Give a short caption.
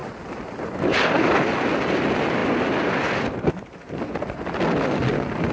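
Strong wind buffeting the microphone in uneven gusts.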